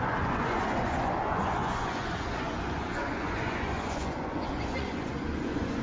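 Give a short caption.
City street traffic on wet pavement.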